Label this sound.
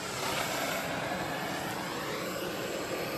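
propane torch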